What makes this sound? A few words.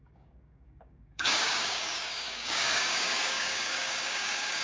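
vacuum motor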